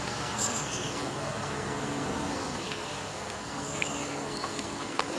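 Steady outdoor background noise with a few short, high bird chirps, a cluster about half a second in and more around four seconds in. The sound cuts off suddenly near the end.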